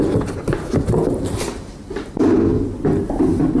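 A cardboard gift box and its wrapping being handled and opened: irregular rustling with a few light knocks, and a spoken word near the end.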